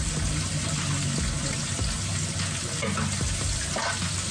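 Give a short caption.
Food sizzling as it fries in oil in a pan, with a few sharp knocks of a stirring utensil against the pan.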